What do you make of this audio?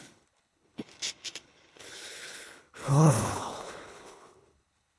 AS012949 admiration
voice of user AS012949
admiration, respect, wordless, esteem, human, favor, male, vocal, man, regard, voice